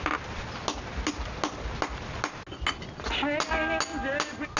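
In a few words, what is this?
hammer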